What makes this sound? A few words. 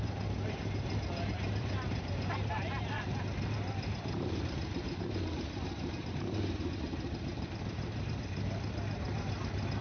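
motorcycle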